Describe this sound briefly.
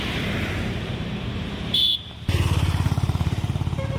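Road traffic with motorcycles and cars passing.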